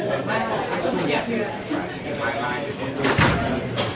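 Indistinct voices talking, with a single sharp thump about three and a half seconds in.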